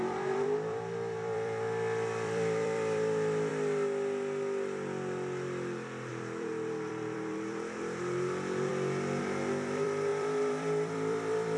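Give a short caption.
Small-block V8 of a Chevrolet 4x4 pickup pulling a sled under full load.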